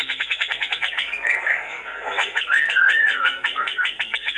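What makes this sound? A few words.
bulbul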